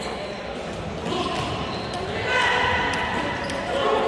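Basketball bouncing on a gym floor during play, with players and spectators calling out, echoing in a large hall.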